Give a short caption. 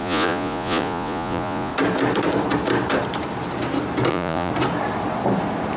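Scattered, irregular light clicks and taps of a small wooden marking jig and a mechanical pencil being handled on and against an oak frame corner on a wooden workbench.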